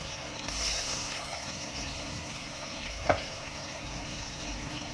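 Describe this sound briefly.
Batter-coated chicken pieces deep-frying in hot oil in a wok: a steady sizzle with small crackles.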